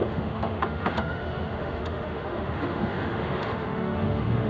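Steady engine and road rumble heard from inside the cab of a small truck while it is being driven.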